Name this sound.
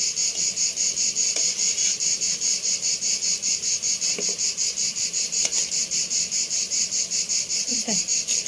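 insect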